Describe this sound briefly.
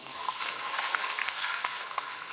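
Whole fish frying in hot oil in a pan.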